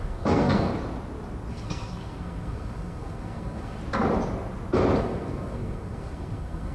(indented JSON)
{
  "title": "berlin, wildmeisterdamm: gropiushaus, innenhof - the city, the country & me: inner yard of gropiushaus",
  "date": "2011-08-03 17:40:00",
  "description": "voices from the flats, busy workers, a man talking with his dog\nthe city, the country & me: august 3, 2011",
  "latitude": "52.43",
  "longitude": "13.47",
  "altitude": "48",
  "timezone": "Europe/Berlin"
}